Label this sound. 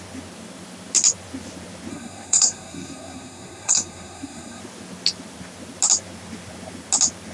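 computer clicks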